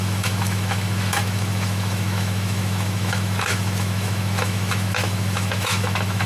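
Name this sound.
screwdriver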